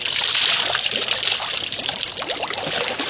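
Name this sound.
water splashing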